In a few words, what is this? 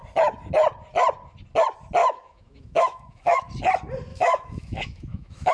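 dog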